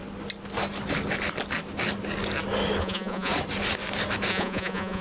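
A knife sawing through a paper-wrapped egg chicken roll on a paper plate, with irregular crackling and rustling of the wrapper over a steady low hum.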